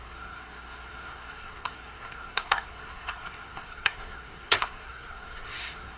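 Typing on a computer keyboard: a run of irregular key clicks, with one louder keystroke about four and a half seconds in, over a faint steady high tone.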